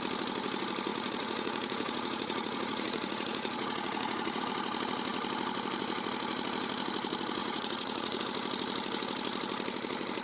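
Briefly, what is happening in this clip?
Single-cylinder stationary diesel engine running at a steady speed, its rocker cover off so the valve rockers are exposed.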